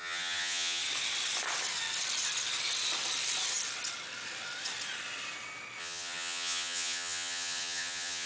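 The tiny electric motor and gears of a 1/32-scale mini 4WD RC truck whirring as it drives, a high, hissy whine that starts about half a second in. There is a sharp click about one and a half seconds in, and the whine dips briefly past the middle.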